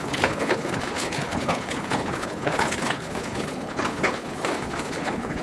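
Doves cooing, repeatedly, over a steady background noise.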